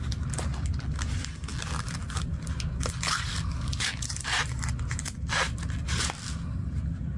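Crinkling and scraping of a wrapped Hershey's chocolate bar being slid into a paper sleeve wrapper, with irregular crackles throughout.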